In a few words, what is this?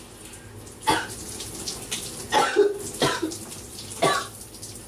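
cough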